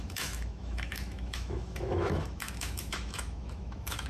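Kitchen shears snipping through the hard shell of a raw lobster tail, cutting it open along the underside: a run of irregular crisp clicks and crunches.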